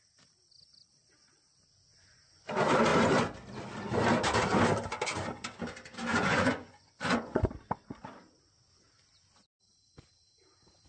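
Stone slabs tipped out of a metal wheelbarrow, grinding and scraping as they slide out onto dirt for about four seconds, then a couple of sharp knocks as slabs settle. A steady high insect drone runs underneath.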